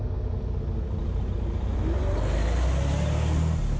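Heavy diesel semi-truck running with a low engine rumble, and a rushing noise that swells about two seconds in and peaks around three seconds, as if the truck is rolling past or over.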